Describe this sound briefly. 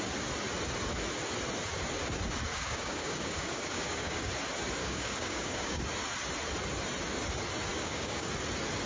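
Waterfall rushing.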